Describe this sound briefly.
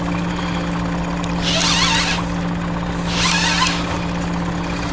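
Boat's outboard motor running at a steady low speed with a constant hum.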